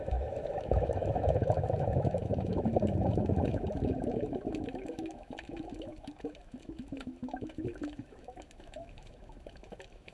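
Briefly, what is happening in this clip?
Muffled underwater water noise picked up by a camera below the surface, with irregular low knocks.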